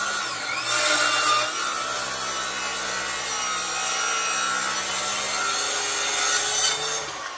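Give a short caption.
Handheld circular saw running and cutting a long angled ramp along a wooden board, the motor pitch sagging slightly under the load of the cut.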